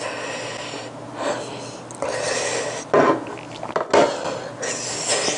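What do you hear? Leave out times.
A woman breathing hard and sniffing in waves through the burn of an extremely spicy peanut.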